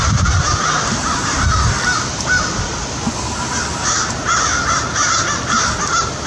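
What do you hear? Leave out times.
A flock of American crows cawing, many birds calling over one another in short, repeated, overlapping caws.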